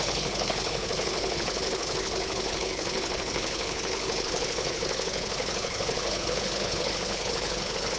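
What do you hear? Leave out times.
Isuzu 6BG1 inline-six diesel engine running steadily just after being started, with a diesel knock.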